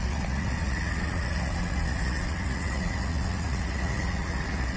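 Off-road 4x4's engine running steadily at an even pitch, with a steady high whine over it.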